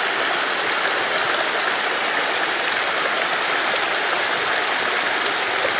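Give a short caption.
Steady rush of river water spilling over a low waterfall and through a beaver dam of piled sticks.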